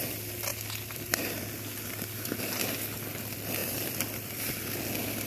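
Chicken thighs sizzling on the grate of a charcoal kettle grill, a steady hiss with scattered sharp pops and crackles from the fat and the coals.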